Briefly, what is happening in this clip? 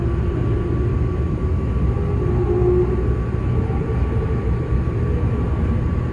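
Running noise inside an E257 series express train car at speed: a steady rumble of wheels on rail with a constant high whine.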